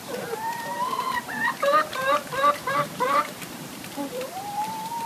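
A hen calling: a drawn-out rising call, then a quick run of about six short clucks, then another long drawn call near the end.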